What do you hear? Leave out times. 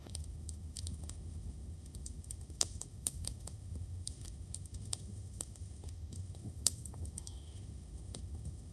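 Campfire wood crackling faintly, with scattered small pops and a few sharper snaps, over a faint steady high-pitched tone.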